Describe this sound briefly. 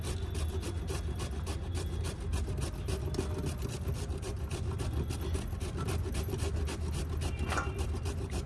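A carrot being grated by hand on a stainless-steel grater over a steel plate: quick, even rasping strokes, one after another.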